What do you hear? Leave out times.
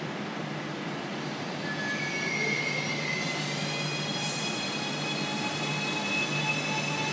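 Renfe Cercanías Civia electric train pulling out and accelerating, its traction equipment whining over the running rumble.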